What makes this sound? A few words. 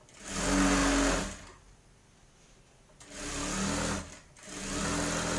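sewing machine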